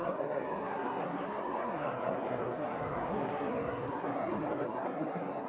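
Airbus A321 twin turbofan engines at takeoff climb power, heard from the ground as a steady rushing jet noise with a faint hum in it.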